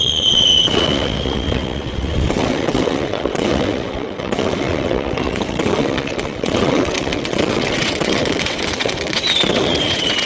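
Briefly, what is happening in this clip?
Fireworks display: a dense, continuous run of bangs and crackling bursts from aerial shells.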